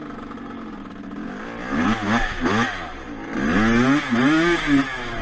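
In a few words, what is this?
ATV engine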